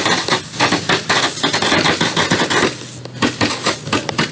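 Firecrackers going off in rapid succession: a dense crackle of many sharp pops that thins to sparser pops a little past the middle.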